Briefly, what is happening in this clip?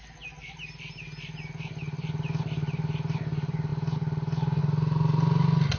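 Motorcycle approaching, its engine growing louder as it comes near.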